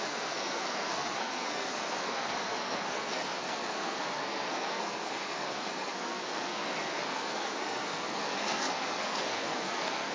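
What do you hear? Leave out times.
The Passaic River in flood, swollen by Hurricane Irene: fast, high, churning brown water rushing steadily in an even, continuous noise.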